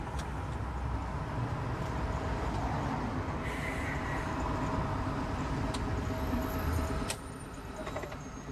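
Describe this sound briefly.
A2 heritage tram running along the rails, heard on board as a steady low rumble.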